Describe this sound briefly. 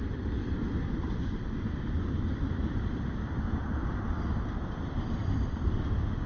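Double-stack intermodal freight train rolling past a grade crossing: a steady rumble of wheels on rail, with scattered faint clicks.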